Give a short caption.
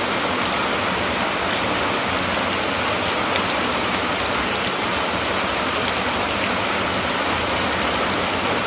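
Steady rain falling, an even hiss with faint scattered drop ticks.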